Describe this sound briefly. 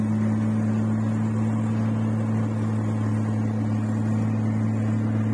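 Rice combine harvester's engine and threshing machinery running steadily as it cuts through a muddy paddy field: a continuous low drone.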